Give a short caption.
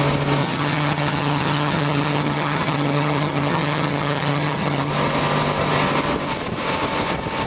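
Mercury Verado four-stroke outboard running hard, heard from aboard the boat over the rush of water and wind.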